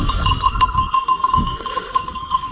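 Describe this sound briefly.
Many small bells on a moving flock of sheep, clinking and ringing continuously.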